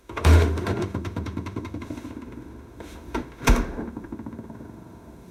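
The doors of a Haier HB14FMAA American fridge freezer being shut one after the other: a heavy thud about half a second in, the loudest sound, then a second, lighter knock about three seconds later.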